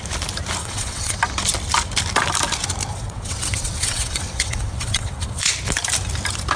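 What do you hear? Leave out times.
Split fatwood sticks being handled, broken and laid over a small fire of fatwood shavings. There are a few sharp wooden snaps.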